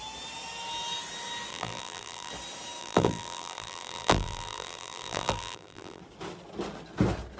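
Stick vacuum cleaner running with a steady whine. Its pitch climbs briefly as it starts just after the beginning, and it cuts off about five seconds in. A few sharp knocks come as it bumps along the floor, followed by quieter clicks of handling.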